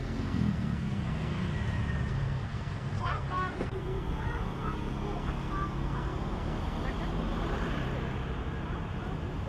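Street traffic noise: a steady low engine rumble, with a motor scooter crossing near the middle and faint voices in the background.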